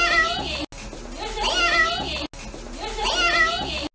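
A young boy saying "meow" in a high, cat-like voice, three times. The same clip repeats in a loop about every second and a half, with a brief abrupt cutout between repeats.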